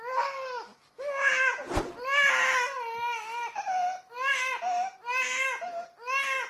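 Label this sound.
baby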